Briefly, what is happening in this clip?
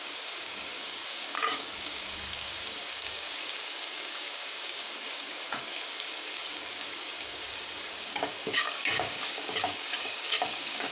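Onion-tomato masala frying in butter in a pan, with a steady sizzle.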